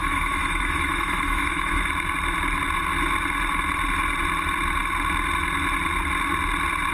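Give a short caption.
BMW F800GS parallel-twin motorcycle engine running steadily as the bike rides along a rough trail.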